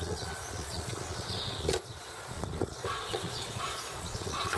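Small metal tool clicking and scraping against the steel internal parts of a SRAM/Sachs Super 7 hub clamped in a vise: light handling ticks, a sharp click about two seconds in and a louder one near the end.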